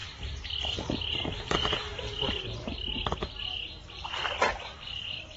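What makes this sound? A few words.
chirping call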